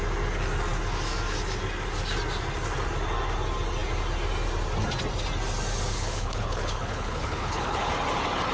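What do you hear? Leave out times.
Heavy diesel engine of a 2000 International 9200i dump truck idling steadily.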